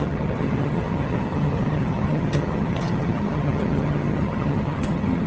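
Steady low kitchen hum, with a few faint light clicks as a utensil touches the stainless steel pot while the noodles are lifted out.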